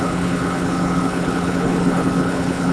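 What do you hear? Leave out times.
Kitamura CNC mill from 1994, powered up and giving a steady hum: two low steady tones with a fainter higher tone above them, unchanging throughout.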